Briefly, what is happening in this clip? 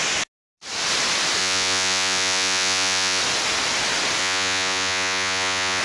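A waterfall's steady rushing sound.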